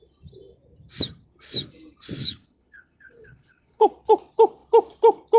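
Loud whistle-like calls around a pigeon loft as the flock flushes into flight: three high calls about half a second in, a few faint chirps, then six quick, evenly spaced calls with falling pitch near the end.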